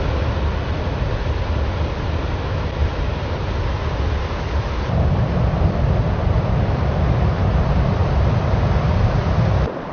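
Steady rush of a small mountain stream close by, loud and even with a deep low rumble, cutting in suddenly just after the start.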